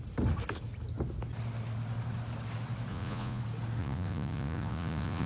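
A sharp knock about half a second in, typical of a plastic kayak hull being bumped as someone steps across, followed by a couple of lighter knocks; then a steady low hum with a faint wash of noise.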